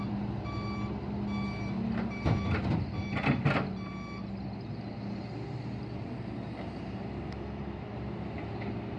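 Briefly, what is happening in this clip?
Dump truck reversing.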